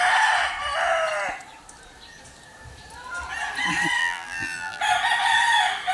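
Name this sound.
rooster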